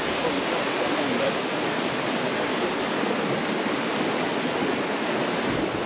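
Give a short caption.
A river in high water rushing over rapids, a steady, unbroken rush of water.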